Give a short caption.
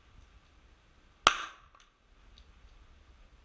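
Glock 17 9mm pistol fired in slow, single aimed shots.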